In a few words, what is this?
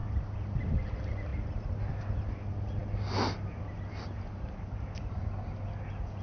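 water splash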